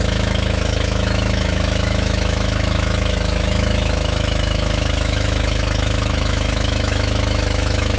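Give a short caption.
Outrigger motor boat's engine running steadily while under way, with water rushing and splashing along the hull and outrigger floats.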